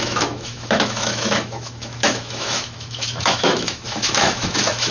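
Cardboard box being opened by hand: a blade scraping along the packing tape, then the flaps tearing and pulling open, making a string of irregular scrapes, knocks and rustles. A steady low hum runs underneath.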